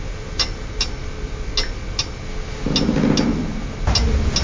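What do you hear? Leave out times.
A mantel clock ticking steadily in a quiet room.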